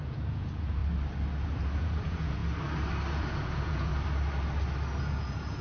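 Low rumble of a passing vehicle, swelling about half a second in, loudest in the middle and fading near the end.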